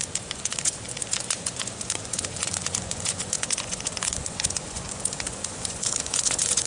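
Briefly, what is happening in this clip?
A fire crackling.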